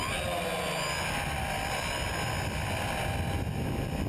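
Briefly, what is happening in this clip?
Tricopter's three electric motors and propellers whining steadily in flight, heard from the camera mounted on the frame.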